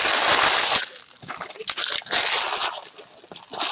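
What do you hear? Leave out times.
Hockey cards and their packs being handled and sorted by hand: loud rustling and crinkling in three bursts.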